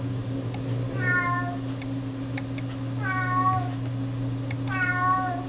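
An animal's short pitched cries, four of them about every second and a half, over a steady low hum, with a few faint mouse clicks in between.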